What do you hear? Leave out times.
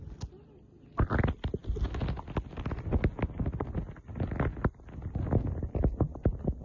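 Microphone held underwater: a low steady hum.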